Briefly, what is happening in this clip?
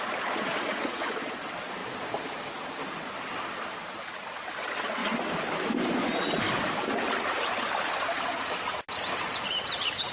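Sea waves breaking and washing in.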